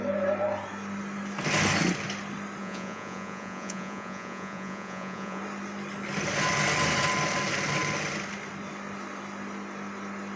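Electric sewing machine running steadily as fabric is stitched, with a constant motor hum. It swells louder twice, briefly about two seconds in and for about two seconds around the seven-second mark.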